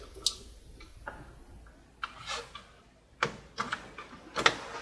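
Light, scattered clicks and taps of fingers and tweezers on small plastic parts as a ribbon cable is pressed back into its connector on a laptop motherboard.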